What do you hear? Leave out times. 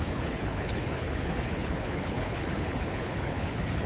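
Whitewater mountain river cascading over boulders: a steady, even rush of water.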